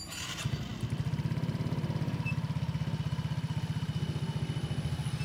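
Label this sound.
scooter engine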